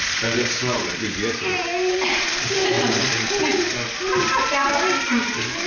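Several people's voices overlapping in indistinct talk, with a laugh about four seconds in.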